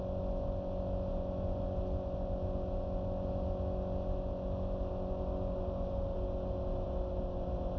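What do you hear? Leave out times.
Honda CB650R's 649 cc inline-four engine running at a steady cruise, its pitch rising a little mid-way and easing back, over a heavy low rumble of wind on the microphone.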